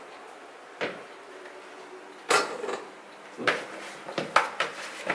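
Plastic lid taken off a plastic mixing bowl of dough and the bowl handled. There is a light knock about a second in and a louder knock at about two and a half seconds, then a string of small knocks and scrapes.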